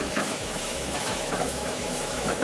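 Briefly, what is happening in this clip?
Steel ladle stirring chicken in a thick tomato gravy in a steel pan on the stove, scraping and clicking against the metal again and again while the gravy sizzles steadily.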